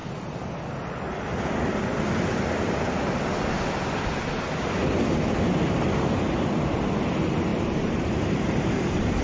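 Ocean surf breaking over a rocky shore: a steady wash of waves that swells louder about one and a half seconds in and again about four and a half seconds in.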